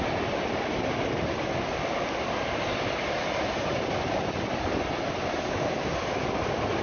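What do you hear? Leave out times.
Sea surf breaking and washing up a sandy beach: a steady, unbroken rushing noise.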